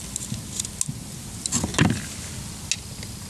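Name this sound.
handling noise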